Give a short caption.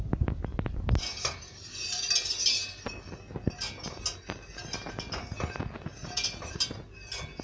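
A stirring utensil clinking and scraping irregularly against the inside of a stainless steel pot as pudding is stirred.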